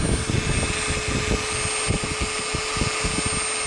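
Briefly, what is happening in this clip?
Lathe machining the commutator of a power-tool armature.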